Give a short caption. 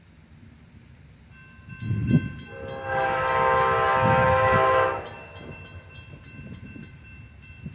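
Amtrak locomotive air horn sounding a chord from an approaching train.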